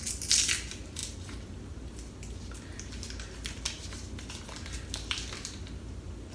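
Butter wrapper being peeled off and crinkled by hand: faint, scattered paper crackles, the loudest about half a second in.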